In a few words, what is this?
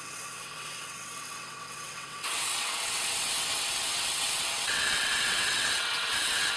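grinder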